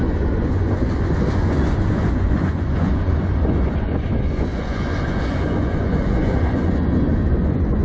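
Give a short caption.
Freight cars of a manifest train rolling past at close range: a steady heavy rumble of steel wheels on rail, with repeated clicks as the wheels cross rail joints.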